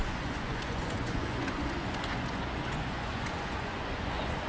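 Steady outdoor city-square ambience: a low wash of distant traffic and street noise, with a brief thump right at the start.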